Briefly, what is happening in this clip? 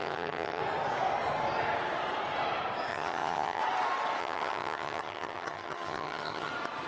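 A basketball bouncing on a hardwood gym floor as players dribble, over a steady background of spectators' and players' voices echoing in a large hall.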